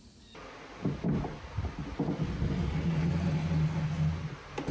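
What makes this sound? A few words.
sliding lever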